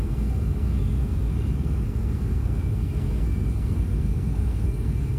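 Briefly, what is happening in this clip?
Steady low rumble inside a jet airliner's cabin on final approach, the engine and airflow noise heard from a window seat.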